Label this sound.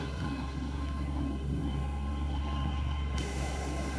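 excavator engine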